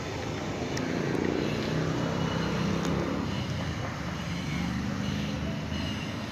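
Steady low rumble of motor traffic, with engine tones swelling about one and a half seconds in and again around five seconds.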